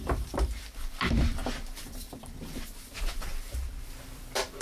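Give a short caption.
Handling noise from a Google Home smart speaker and its power cord: a string of plastic clicks and knocks as the cord is fitted and the speaker is set down on a table.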